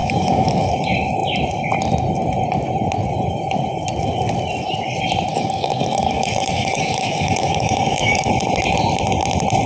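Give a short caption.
Open wood campfire burning and crackling: a steady hiss.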